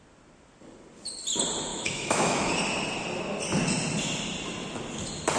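Badminton rally: rackets hitting the shuttlecock in sharp, echoing smacks, about six over a few seconds, starting about one and a half seconds in. High squeaks of shoes on the court mat come in between the hits.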